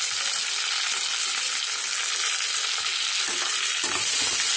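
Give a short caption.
Curry leaves and chopped onion sizzling in hot oil and ghee in a pan, stirred now and then.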